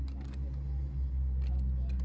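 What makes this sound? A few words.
engine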